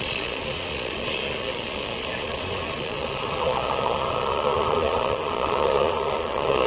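Freight train hauled by a class 060-EA electric locomotive approaching along the track, its rolling rumble growing steadily louder from about three and a half seconds in.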